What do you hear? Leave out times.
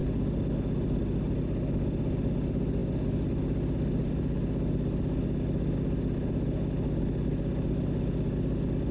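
Zlin Z-37A-2's nine-cylinder M-462RF radial engine and Avia V-520 propeller droning steadily in flight, heard loud from inside the cockpit.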